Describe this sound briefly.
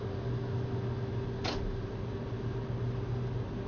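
Steady mechanical hum.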